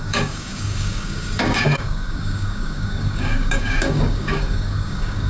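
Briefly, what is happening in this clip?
Pancakes frying in a pan with a faint, steady sizzle, broken by a few sharp clicks and scrapes of a metal utensil against the pan as they are turned and lifted out.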